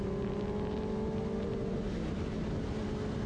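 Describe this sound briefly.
Kawasaki Ninja ZX-10R's inline-four engine running under way.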